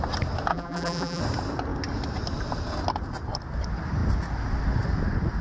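Wind buffeting the microphone with a heavy, uneven rumble. Scattered clicks and knocks come from the mooring rope, clip and cleat being handled.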